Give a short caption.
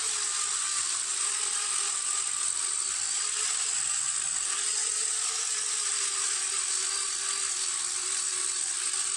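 Small electric angle grinder running steadily as its wheel is worked over a chrome moped luggage rack to take off rust: a steady high whine that wavers a little in pitch.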